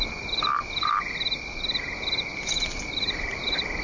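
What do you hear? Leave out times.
Frogs croaking over a steady high trill of insects.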